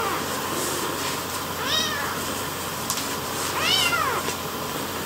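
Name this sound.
kitten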